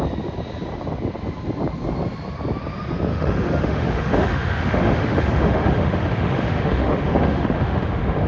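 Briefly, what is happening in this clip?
Airbus A319's twin jet engines spooling up on departure.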